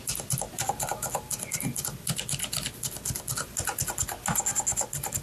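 Silent mechanical key switches with built-in dampeners pressed over and over on a key switch sampler: a quick, irregular run of faint, soft taps with no click, one slightly louder tap about four and a half seconds in.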